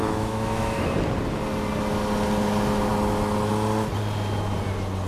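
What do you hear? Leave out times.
Yamaha MT-09's inline-three engine running under way at a steady, moderate pace. Its note climbs slightly.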